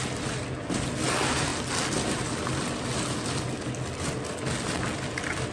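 Clear plastic shopping bag rustling as packets of spices and a bottle are lifted out of it, loudest about one and a half seconds in.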